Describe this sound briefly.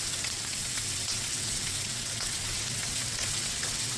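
Food sizzling steadily in a hot frying pan.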